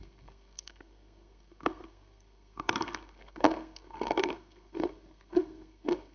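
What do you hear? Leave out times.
Close-miked biting and chewing of chunks of Kyrgyz edible clay: scattered small crunches and clicks throughout.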